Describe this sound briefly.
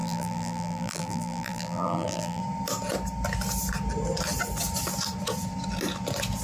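Cardboard retail box being handled and opened by hand: irregular clicks, taps and scrapes of the paperboard flaps and fingers against the box.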